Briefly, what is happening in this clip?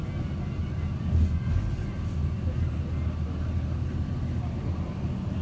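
Steady low engine and road rumble heard from inside a moving road vehicle.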